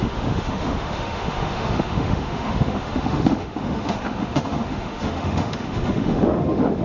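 Heil Multitask SL garbage truck on an Autocar ACX chassis running at a standstill, with strong wind buffeting the microphone. Through the middle and latter half come several sharp knocks and rattles as a plastic wheeled cart is rolled up to the truck's tipper.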